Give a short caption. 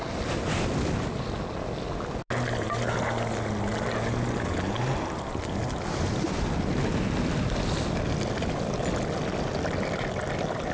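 A cleaver chopping tomatoes on a wooden cutting board.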